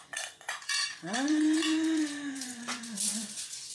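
Beads and metal jewelry clicking together as they are handled, then a woman's voice holding one long wordless note that rises at first, holds, and slides slowly lower before breaking off.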